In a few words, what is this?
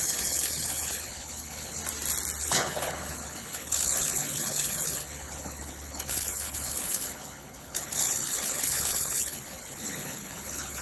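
welding arc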